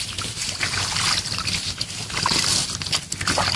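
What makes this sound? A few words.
water splashing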